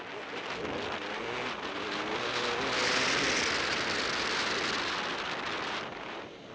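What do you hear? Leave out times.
Two-stroke enduro dirt bike engine revving up and down as it rides a dirt trail, buried under rushing wind buffeting on a helmet-mounted microphone and tyre-on-gravel noise.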